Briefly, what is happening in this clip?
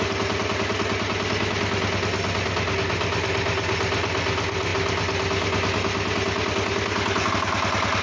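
Kentavr 1010DE walk-behind tractor's single-cylinder diesel engine running steadily, just after being started.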